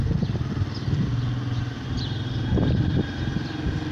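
A motor vehicle's engine running with a steady low hum in outdoor street noise, with a brief louder patch near the end.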